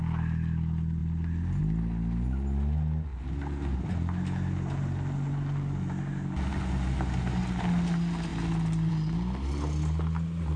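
Mitsubishi Cordia's four-cylinder engine running through a straight-through exhaust as the car is driven, on its first run after years of sitting. It holds a steady note, with the revs rising about a second in and again near the end.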